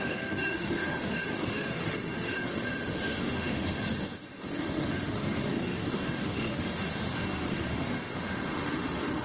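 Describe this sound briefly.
Freight train cars (covered hoppers and tank cars) rolling past a grade crossing: a steady rumble of steel wheels on rail.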